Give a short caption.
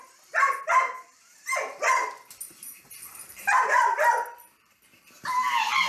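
A Carolina Dog–Basenji mix dog barking and yipping in play: four short bouts of high yips.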